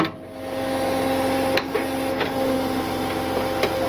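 Tow truck winch running, a steady mechanical whine, with a few sharp clicks.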